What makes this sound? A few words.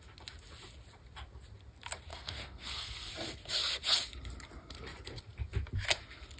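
tape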